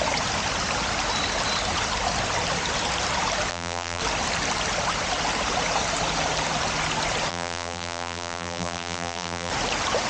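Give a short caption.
Running water flowing steadily, an even rushing hiss, with a couple of brief faint clicks.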